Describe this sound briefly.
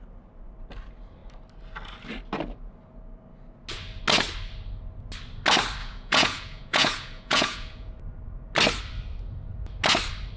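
Nails being driven into rough-sawn boards.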